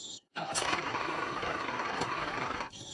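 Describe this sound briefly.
Insects, crickets or cicadas, buzzing steadily at a high pitch.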